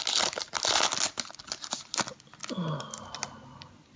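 Foil wrapper of a Panini Optic trading card pack crinkling and tearing as it is pulled open by hand. A short low hum comes about three seconds in, and then it goes quiet.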